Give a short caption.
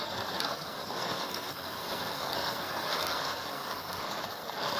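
Funke 'Kornblume' F2 ground fountain burning, a steady hissing spray of gold sparks and blue stars with small crackles.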